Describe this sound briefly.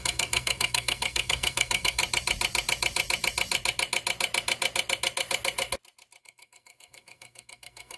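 Failed Lutron HomeWorks Illumination dimmer module chattering with a rapid, even run of clicks, which the service technicians presume is its air-gap relay going nuts.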